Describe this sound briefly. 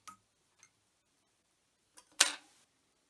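A handful of separate light clicks and knocks from metal fly-tying tools being handled.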